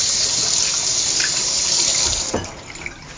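Kitchen faucet running in a steady stream while oily hands are rinsed under it, then shut off abruptly just under two and a half seconds in.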